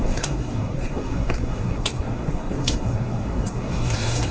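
A man eating fried chicken close to the microphone: scattered sharp clicks and smacks from chewing and handling the chicken, over a steady low hum.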